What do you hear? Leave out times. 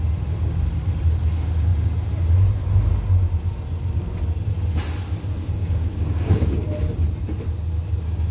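City bus engine running steadily under the floor, heard from inside the cabin as the bus creeps through traffic.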